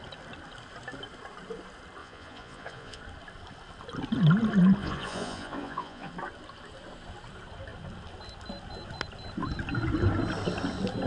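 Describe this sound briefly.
Scuba diver breathing underwater through a regulator: a short hiss of each inhalation.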